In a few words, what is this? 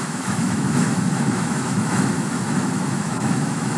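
background noise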